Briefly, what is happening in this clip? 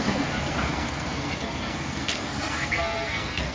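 Car engine running with a low, steady rumble as a car pulls away.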